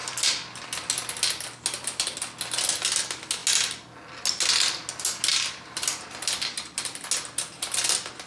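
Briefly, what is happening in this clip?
Turing Tumble marble-powered computer running a subtraction: small marbles roll down the board and clatter through its plastic ramps, bits and crossovers. The result is a steady stream of quick, irregular clicks.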